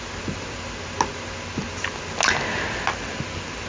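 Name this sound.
mouse click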